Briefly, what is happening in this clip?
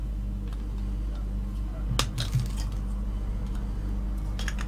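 Side cutters snipping off the excess wire leads of through-hole components on a circuit board: several short, sharp snips, spaced irregularly with quiet gaps between them.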